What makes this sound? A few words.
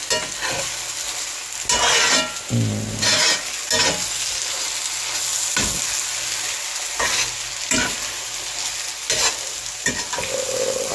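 frying pan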